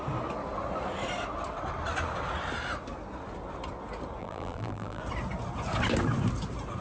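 A large flock of hens clucking and stirring in a poultry shed, a steady dense chatter of many birds, with one loud sudden burst from the flock about five and a half seconds in.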